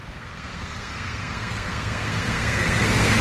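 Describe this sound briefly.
Electric multiple-unit passenger train passing close by on the rails.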